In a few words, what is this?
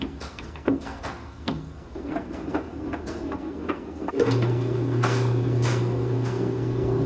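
dough mixer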